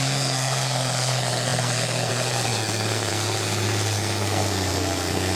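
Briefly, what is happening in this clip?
Oliver 1955 tractor's diesel engine at full throttle, pulling a weight-transfer sled.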